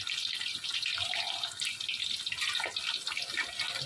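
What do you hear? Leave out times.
A block of paneer shallow-frying in hot mustard oil.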